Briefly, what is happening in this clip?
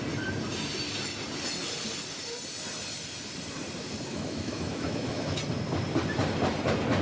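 Loaded coal hopper cars rolling past on steel rails: a steady rumble of wheels with rhythmic clacking as the wheel sets cross rail joints, and a high wheel squeal.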